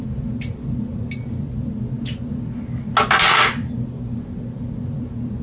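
Cutlery on a plate while eating: a few light clicks, then a louder clatter about halfway through, over a steady low hum.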